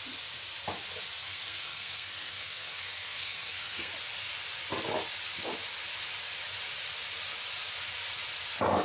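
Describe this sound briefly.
Chicken and shredded vegetables sizzling in a hot wok while being stirred and scraped with a wooden spatula, with scattered clicks.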